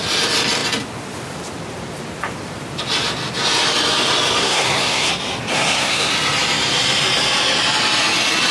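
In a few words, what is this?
sand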